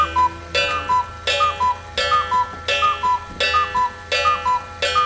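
Cuckoo clock striking the hour: a hammer hits the gong, and then the two bellows-driven whistles sound the two-note "cuckoo", high then low. The pattern repeats about every three-quarters of a second, about eight times.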